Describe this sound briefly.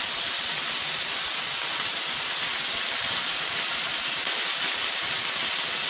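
Pork belly slices sizzling steadily as they fry on a hot griddle.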